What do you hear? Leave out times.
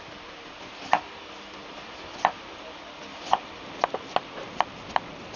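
Kitchen knife chopping on a cutting board.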